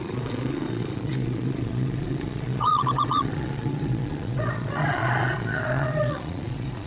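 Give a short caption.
Zebra dove cooing.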